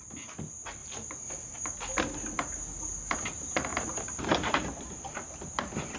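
Crickets trilling steadily, with a scatter of knocks, clunks and rubbing as the 3-horsepower Evinrude outboard is swung side to side on its mount to check that its lower unit clears the notched keel.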